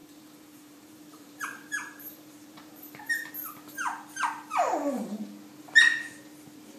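Shih tzu puppy whining: a string of short high cries, each dropping in pitch, then one longer cry sliding far down and a last higher cry.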